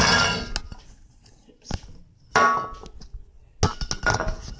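Handling noise: a loud clatter with a brief ring in the first second, another shorter clatter about two and a half seconds in, then scattered knocks and clicks near the end, as the camera and small objects around it are moved about.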